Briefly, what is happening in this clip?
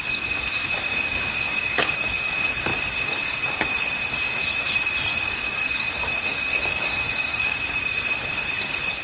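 Chorus of night insects: several shrill tones held steady, with a fast pulsing trill above them.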